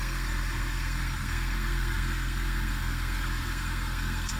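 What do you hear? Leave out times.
2004 Honda Civic's D17 four-cylinder engine idling with a steady low drone, heard from inside the cabin. It is misfiring on cylinder 3, which turned out to be caused by a leaking head gasket burning coolant, and it doesn't sound good at all.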